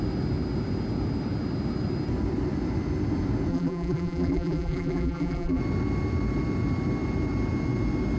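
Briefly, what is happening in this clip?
Steady roar of a jet airliner's engines and airflow heard inside the passenger cabin during descent for landing.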